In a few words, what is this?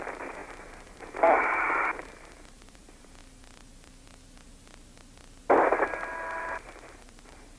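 radio voice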